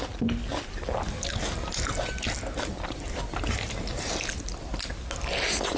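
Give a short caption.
Eating rice by hand from a steel plate.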